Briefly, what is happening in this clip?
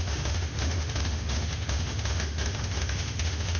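Chevelle V8 with a Holley EFI throttle body idling, with a steady low rumble and an uneven pulse; it has been started to see if it will run on only seven cylinders.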